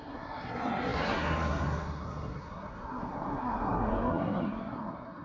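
Road traffic: two vehicles pass by, the first swelling about half a second in, the second around three and a half seconds in.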